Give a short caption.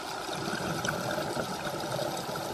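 Scuba diver breathing through a regulator underwater.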